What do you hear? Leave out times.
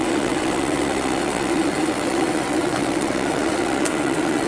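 Steady cabin noise of a Boeing 757-300 airliner in flight, heard from a window seat by the wing: an even drone of the engines and rushing airflow with no change in level.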